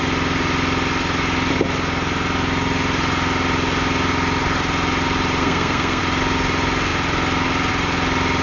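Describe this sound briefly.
Wood-Mizer LX55 portable bandsaw mill's engine running steadily at a constant speed, with the blade not yet in the log.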